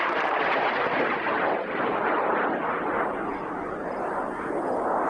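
High-power rocket motor burning as the rocket climbs, a loud, rough roar that eases off a little and then fades near the end.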